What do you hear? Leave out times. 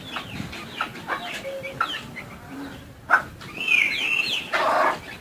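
Domestic chickens clucking, a run of short calls.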